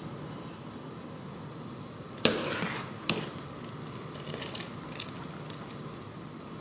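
A metal strainer ladle knocking against a metal cooking pot: one sharp clack about two seconds in with a brief ring, a second knock a second later, then a few light clinks. Underneath is a steady hiss from a pot of rice water at a rolling boil on a gas stove.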